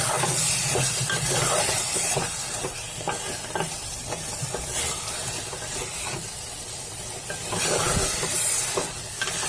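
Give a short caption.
A wooden spatula stirring and scraping chana dal and spinach in an aluminium pressure cooker, the mixture sizzling as it sautés, with scattered knocks of the spatula against the pot's sides.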